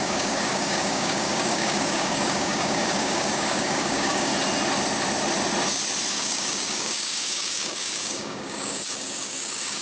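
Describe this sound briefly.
Broad-gauge diesel locomotive running as it draws a passenger train slowly into a station, a steady engine hum under a strong hiss.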